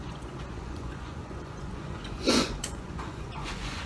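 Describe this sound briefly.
Close-up eating noises.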